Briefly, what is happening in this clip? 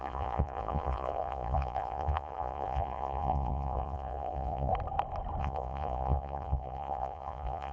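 Underwater sound picked up by a camera held below the surface over a coral reef: a muffled, steady wash of water noise with a constant hum and frequent sharp clicks throughout.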